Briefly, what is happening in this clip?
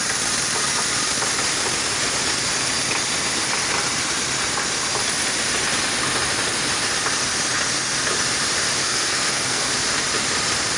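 Small stationary gasoline engine running steadily at a loud, even level, driving a maize grinder.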